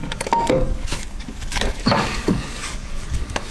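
Metal hand tools clinking and knocking against the crankshaft belt pulley of an Opel Vectra B V6 as its small Torx bolts are loosened: a string of irregular sharp knocks, some with a brief metallic ring.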